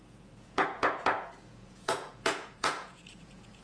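Hard plastic Duplo-style toy lamb figures dropped onto a tabletop in a drop test, one real Duplo and one hollow knock-off. There are two runs of three sharp clacks, each clack ringing briefly.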